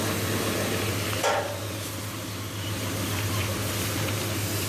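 Water from a garden hose spraying onto a tractor's tyre and body, a steady hiss, over the steady low hum of an engine running. There are two brief louder splashes, one about one and a half seconds in and one near the end.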